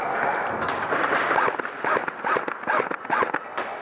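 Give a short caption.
Scattered airsoft gunfire.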